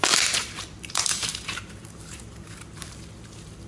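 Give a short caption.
Hands squeezing slime and handling small plastic slime cases: scattered clicks and taps.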